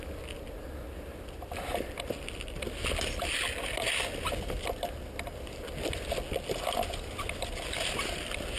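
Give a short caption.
Footsteps crunching over loose limestone rubble and gravel, with dry scrub brushing against clothing and gear. The crunches come irregularly.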